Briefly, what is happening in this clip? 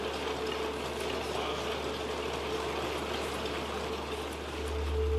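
Dense, even pattering and rattling from an installation of 56 prepared DC motors working against cardboard boxes, many small taps merging into one texture.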